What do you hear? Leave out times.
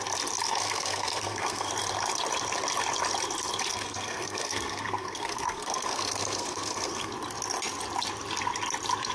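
Milk poured in a steady thin stream into a steel saucepan of hot tea water, splashing and bubbling continuously, with a steady low hum underneath.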